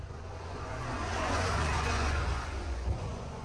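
A vehicle passing by. Its engine and tyre noise swell to a peak about one and a half seconds in and then fade away. There is a short knock near the end.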